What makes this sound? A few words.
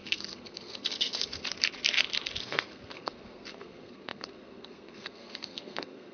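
paper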